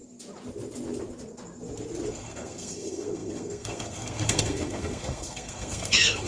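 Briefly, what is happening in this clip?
Domestic pigeons cooing almost without pause, with two bursts of wing flapping as a pigeon takes off. Rose-ringed parakeets give loud, shrill calls over it.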